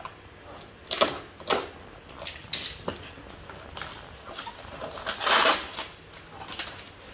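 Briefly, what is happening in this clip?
Cardboard box being unpacked: scattered clicks, knocks and rustles as the flaps and packing tape are handled.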